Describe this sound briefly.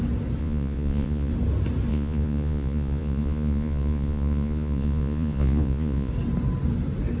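Steady low engine rumble with a constant low hum that runs unchanged throughout.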